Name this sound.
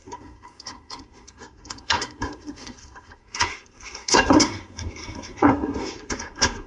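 hammer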